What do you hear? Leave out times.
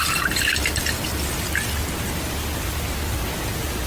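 Makgeolli pouring from above into an earthenware cup.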